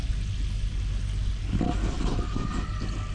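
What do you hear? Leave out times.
Fulljar soda fizzing and sloshing in a plastic cup, over a steady low rumble of wind on the microphone.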